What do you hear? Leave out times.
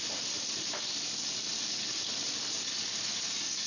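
Breaded northern pike fillets frying in butter in a nonstick pan: a steady, high sizzle.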